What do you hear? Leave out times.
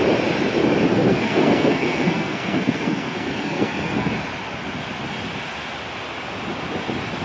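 Boeing 737-800's CFM56-7B turbofan engines running as the jet taxis.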